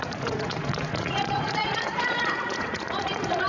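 A stadium crowd applauding: many scattered hand claps, with indistinct voices mixed in.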